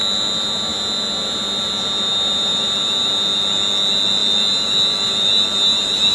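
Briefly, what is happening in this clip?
Class 350 Desiro electric multiple unit running along the platform: a steady high-pitched whine over the rolling rumble of wheels on rail, which grows louder.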